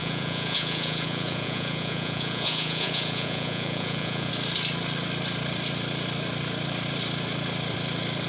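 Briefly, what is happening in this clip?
Gravely 5640's 12 hp Kohler engine running steadily under load as its stump-grinder wheel chews into a tree stump, with a handful of sharp knocks scattered through.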